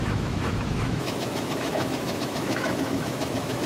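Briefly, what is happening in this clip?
Chef's knife scoring raw pork belly on a wooden cutting board, the blade tapping the board with each cut.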